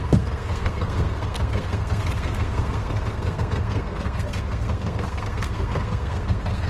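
A fishing boat's engine running steadily with a low drone.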